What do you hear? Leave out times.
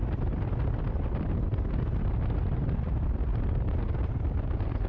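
Yamaha Super Ténéré 1200 parallel-twin engine running under way, heard through heavy wind rush on the microphone.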